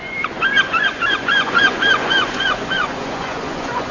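A bird calling: a quick series of about nine repeated, arching calls, about four a second, over a steady wash of background noise. A faint low steady hum comes in near the end.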